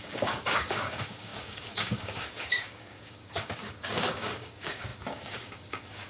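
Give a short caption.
Box cutter slicing and scraping along packing tape on a large cardboard box, with tape tearing and cardboard flaps rubbing and creaking as the box is opened; irregular strokes come and go throughout.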